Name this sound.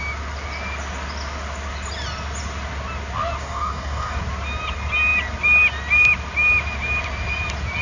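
bird flock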